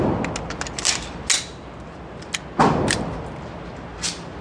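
Two muffled gunshots echoing in an indoor range, about three seconds apart. Between them come sharp metallic clicks from a handgun being handled close by.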